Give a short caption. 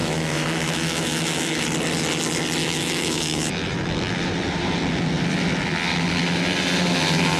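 Several 150 cc kayak-class racing karts running hard on a dirt track, their small engines buzzing at high revs. The pitch rises and falls repeatedly as the karts accelerate out of corners and lift off.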